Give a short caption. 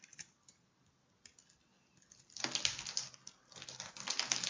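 A bar of soap cut into a grid of tiny cubes being broken apart with the fingers and scraped with a utility-knife blade: irregular crisp clicks and crackles as the little cubes snap off and fall. There are several longer runs of crumbling and scraping.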